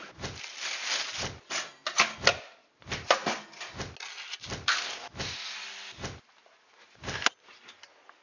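A quick run of household handling noises, knocks, clicks and rustling, with a short steady buzz about five seconds in. It goes quiet after a last sharp knock near the end.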